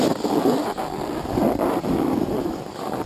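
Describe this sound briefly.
Snowboard sliding and carving over packed glacier snow, heard close from a board-mounted camera.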